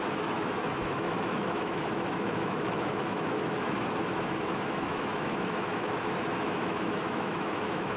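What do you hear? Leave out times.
Steady mechanical hum and hiss of room background noise, even and unbroken throughout.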